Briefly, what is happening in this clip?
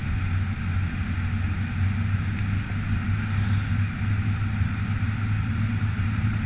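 Steady drone of a vehicle driving at road speed, picked up by an outside-mounted camera: engine hum, tyre noise on wet pavement and wind on the microphone.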